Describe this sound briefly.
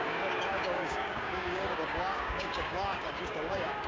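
Basketball game in an arena: a steady crowd murmur with a basketball bouncing on the hardwood court.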